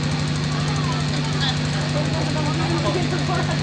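A steady low hum from the stage sound system's live microphone and loudspeakers, with faint crowd chatter underneath.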